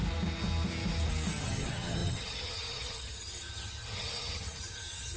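Metabo cordless angle grinder with a flap disc grinding the sharp cut edge of a stainless steel chimney pipe to deburr it. The rasping grind comes and goes in patches as the disc is worked along the edge, over the steady whine of the motor.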